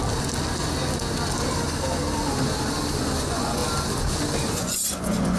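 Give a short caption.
Food sizzling on a hot flat griddle, a steady frying hiss.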